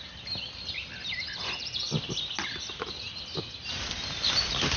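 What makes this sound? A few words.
pig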